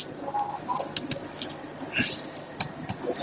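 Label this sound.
insect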